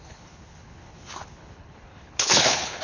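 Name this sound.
pistol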